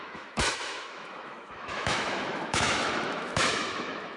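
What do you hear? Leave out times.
Shotguns firing at driven game birds flying high overhead: a long, uneven run of shots from several guns, some loud and near, some fainter, often two in quick succession.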